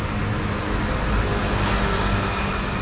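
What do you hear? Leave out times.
Street traffic ambience: a steady low rumble of motor vehicle engines, with several vehicles swelling past and fading.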